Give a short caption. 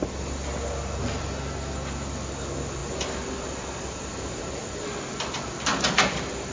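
Light metallic clicks and taps from aluminium wing skins and skin pins being handled during fitting.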